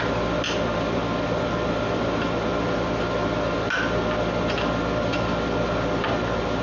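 Scattered small metallic clicks and taps from a screwdriver working the chain tension screw on a chainsaw, with one sharp click about three and a half seconds in. A steady hum runs underneath.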